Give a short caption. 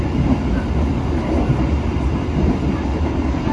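Train running on the rails: a steady, heavy rumble of wheels and carriages in motion.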